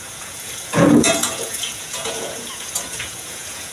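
Hingcha-leaf and gram-flour fritters sizzling in hot oil in a small aluminium kadai, as they are turned with a metal spatula. The spatula knocks and scrapes against the pan, loudest about a second in, with a few lighter clicks after.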